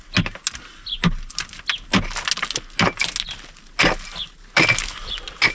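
A hand pickaxe striking and breaking up stony earth, about one blow a second, each hit a sharp crunching impact with a short scatter of loosened dirt and pebbles.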